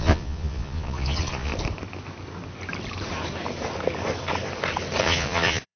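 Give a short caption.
Hands mixing and kneading damp fishing groundbait in a plastic basin: crumbly squishing and rustling, with scraping against the basin and many small clicks.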